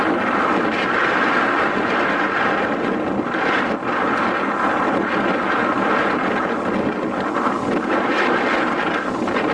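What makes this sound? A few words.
wind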